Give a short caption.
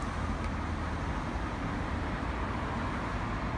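Continuous road traffic, cars and vans passing on a city street.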